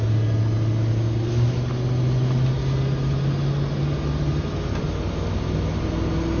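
Engine and road noise inside a Dodge Ram 1500 pickup's cab while driving: a steady low drone that rises slowly in pitch for about four seconds as the truck gathers speed, then settles.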